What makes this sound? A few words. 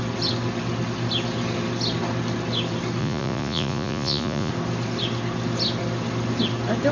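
bird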